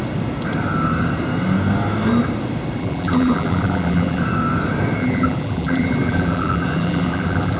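Stepper motors of a large home-built delta 3D printer whining as the carriages move, the pitch of the tones stepping up and down with each move. A few light clicks.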